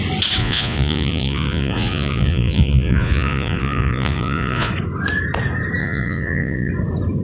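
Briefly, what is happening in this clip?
Small birds chirping over a steady background hiss.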